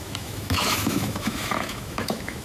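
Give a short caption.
Oracle cards being handled and swapped.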